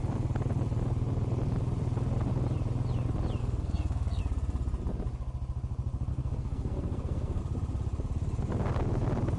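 Royal Enfield motorcycle's single-cylinder engine running under way on a dirt track, a fast steady low thudding. It eases a little around the middle and picks up again near the end.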